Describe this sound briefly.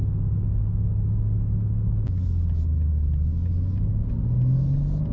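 2023 BMW M2's twin-turbo inline-six running under way, heard from inside the cabin in Sport Plus mode, a steady, somewhat muted low drone.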